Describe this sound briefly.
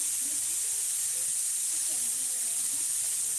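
Airbrush spraying paint: a steady, high hiss of compressed air rushing from the nozzle.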